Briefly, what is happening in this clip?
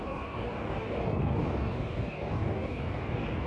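Surf breaking and washing up a sandy beach, heard as a steady rushing noise, with wind rumbling on the microphone.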